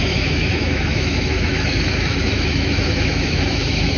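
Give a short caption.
Diesel locomotive engines running steadily under load as a 120-car freight train climbs a grade, heard from on board the locomotive, with a steady rushing noise over the engine hum.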